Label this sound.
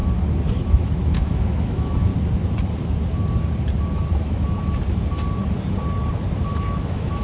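reversing alarm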